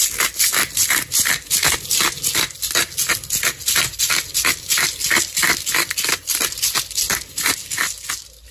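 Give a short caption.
A pepper mill being twisted to grind black pepper.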